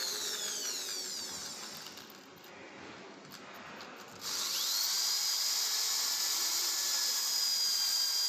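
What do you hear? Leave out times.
Hand-held electric drill boring into a step with a masonry bit.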